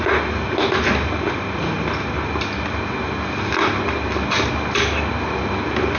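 Close mouth sounds of eating stewed eggplant: about six short, sharp smacks and sucking clicks, spread out between quiet chewing.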